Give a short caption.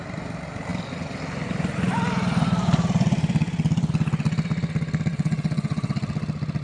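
Predator 212cc single-cylinder four-stroke engine of a CVT mini bike approaching from down the street and growing louder.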